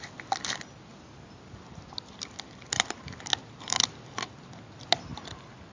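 Husky chewing a dried beef chew with its back teeth: irregular sharp crunches, some in quick clusters, with short pauses between.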